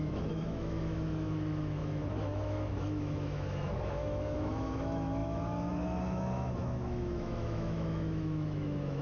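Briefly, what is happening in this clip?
BMW rally car's engine heard from inside the cockpit, revving hard up through the gears.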